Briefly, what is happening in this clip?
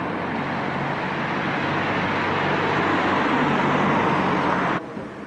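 Car driving toward and past, its engine and tyre noise growing steadily louder.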